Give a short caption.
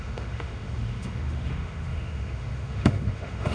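Stunt scooter rolling on concrete with a low rumble.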